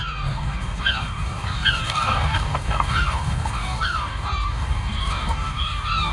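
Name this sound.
bird flock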